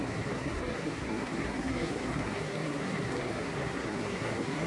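Sliced eggplant frying in hot oil in a pan, a steady sizzle.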